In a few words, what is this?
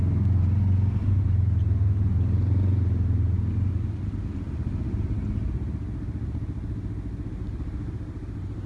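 vehicle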